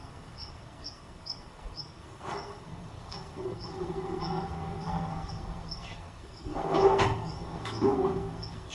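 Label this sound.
bird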